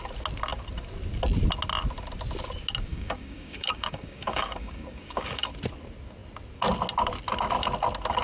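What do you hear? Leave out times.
Railway velocipede running along steel rails, heard close up from the machine itself: a loud rattle of iron wheels and gear drive.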